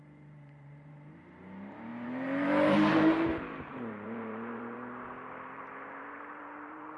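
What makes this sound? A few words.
car engine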